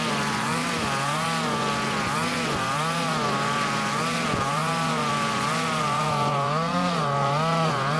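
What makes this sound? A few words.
brush cutter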